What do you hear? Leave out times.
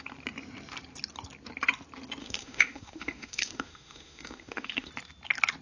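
Close-miked mukbang eating sounds.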